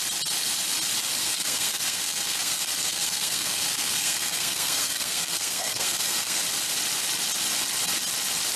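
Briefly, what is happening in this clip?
Seasoned chicken breasts frying in olive oil in a nonstick pan: a steady, crackling sizzle with a few sharp clicks.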